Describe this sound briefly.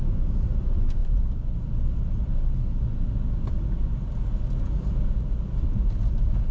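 Small sports car driving: a steady low rumble of its engine and exhaust, loud, with road noise.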